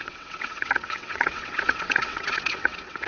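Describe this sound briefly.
Mountain bike rolling over a rough dirt forest trail: a dense, irregular clatter of clicks, rattles and crackling from the bike and its handlebar-mounted camera shaking over the bumps.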